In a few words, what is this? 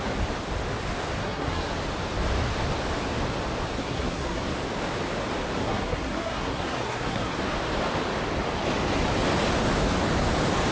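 ocean surf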